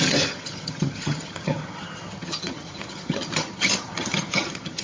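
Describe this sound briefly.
A plastic radio housing being handled and turned over during disassembly: scattered plastic clicks, knocks and rattles.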